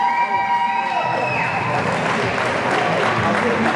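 Audience applauding, swelling in after about a second and a half. The applause is preceded by a few steady held tones.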